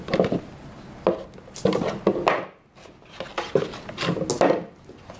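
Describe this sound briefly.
Small Shih Tzu–Maltese mix dog batting and pawing at a cardboard milk carton and scrabbling on a wooden floor: irregular taps, knocks and scuffles that come in bunches, with short pauses between.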